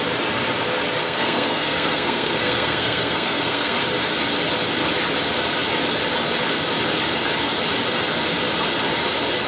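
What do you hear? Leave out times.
Washing machine with water pouring into its drum and churning, a steady rushing hiss over a steady hum.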